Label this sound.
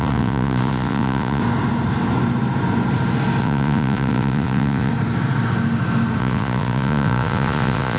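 diesel locomotive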